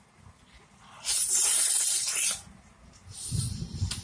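Close-miked bite into a fresh strawberry dipped in sweetened condensed cream: a wet, crisp tearing sound lasting about a second and a half, then a lower, duller chewing sound near the end.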